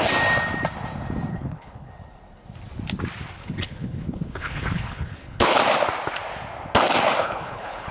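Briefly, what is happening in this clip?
Handgun shots fired in a USPSA stage: about half a dozen loud, sharp reports at uneven intervals, each with a long fading echo, and a few fainter cracks between them.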